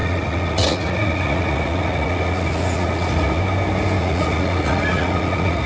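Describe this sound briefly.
Steady hum of a hawker wok stall's burner and extractor fan, with a few sharp metal clanks of a spatula against the wok.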